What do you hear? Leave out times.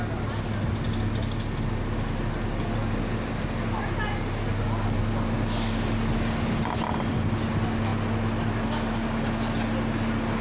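Steady drone of a bus engine and street traffic, heard from the open upper deck of a moving sightseeing bus.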